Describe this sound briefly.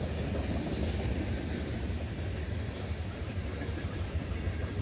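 Freight train cars rolling past at close range, their steel wheels running on the rails with a steady, continuous rumble.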